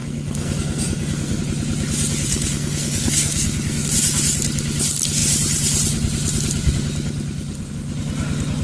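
A small engine running steadily at idle, with a fast even chug, starting abruptly at the outset. Bursts of high hiss and crackle come over it in the middle and once near the end.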